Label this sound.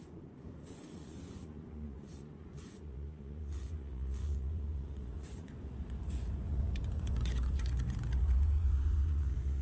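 spray can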